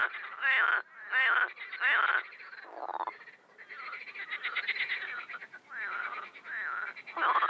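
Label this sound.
frog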